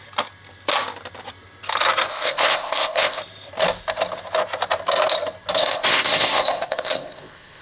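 Freshly 3D-printed plastic parts clicking and cracking as they pop off a flexed spring-steel print sheet, with the loose pieces rattling against each other in several quick flurries.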